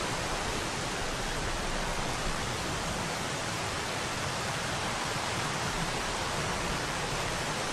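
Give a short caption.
Rushing water, a steady loud rush with small swells in level.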